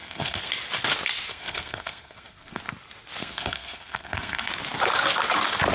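A thin dead standing tree being pushed over: dry wood cracking and snapping, then the trunk falling into dry leaf litter about five seconds in. Twigs and leaves crackle throughout.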